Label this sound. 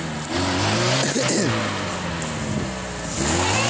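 car engine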